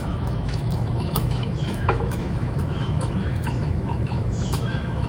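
A person chewing a mouthful of noodles: faint wet chewing with scattered small mouth clicks, over a steady low hum.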